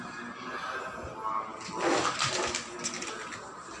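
A domestic cat meowing, with a louder call about halfway through.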